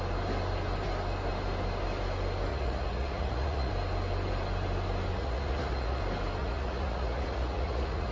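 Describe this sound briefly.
Diesel-electric locomotive engine running with a steady low drone as a push-pull passenger train rolls slowly past, growing a little louder over the span.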